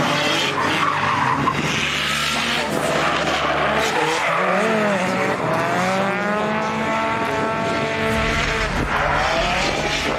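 A drift car's engine revving hard, its pitch climbing and dropping back several times, over the continuous hiss and screech of rear tyres spinning and sliding sideways on the asphalt.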